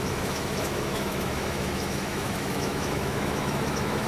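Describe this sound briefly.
Bus engine and road noise heard from inside the passenger cabin, cruising steadily on a highway.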